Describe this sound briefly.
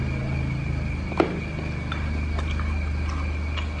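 Wooden chopsticks clicking against a ceramic rice bowl while eating.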